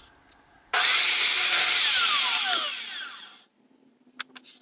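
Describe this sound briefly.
Electric mitre saw cutting angled ends on small pieces of timber: three runs, each starting abruptly and fading out with a falling whine as the blade spins down.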